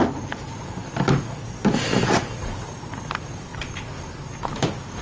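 A few scattered light knocks and clicks, the loudest about a second in, with a brief rustle around two seconds in, from someone moving around and handling things among cluttered storage bins and boxes.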